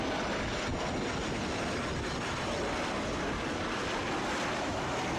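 Twin-engine widebody jet airliner taking off, its engines at takeoff thrust in a loud, steady roar that cuts off suddenly at the end.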